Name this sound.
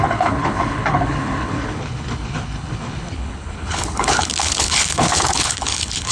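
spatula stirring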